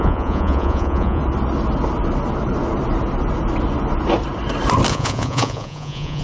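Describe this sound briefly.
Car driving on the road, heard from inside the cabin: a steady low engine and tyre rumble.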